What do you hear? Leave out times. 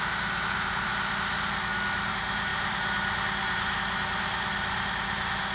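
Harsco ballast tamper's diesel engine running steadily with a low drone.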